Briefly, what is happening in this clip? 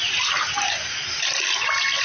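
Molasses-and-EM4 mixture poured from a plastic bottle into a plastic bucket of water, splashing in several surges as the bottle is tipped.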